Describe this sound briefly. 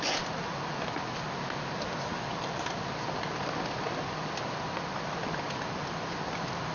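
A screwdriver and hands working on the plastic case of a Jackery Explorer 500 power station: scattered clicks and knocks as screws are backed out and the unit is handled and turned over.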